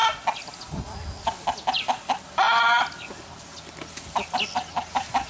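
Chickens squawking loudly three times, each call about half a second long and about three seconds apart, with quick short clucks in between.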